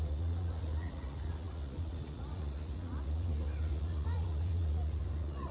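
A steady low rumble with faint, scattered voices of people talking in the background.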